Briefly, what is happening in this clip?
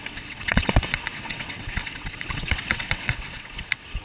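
Mountain bike riding over a rough dirt singletrack: a steady rattle of tyres and bike with many sharp knocks from bumps.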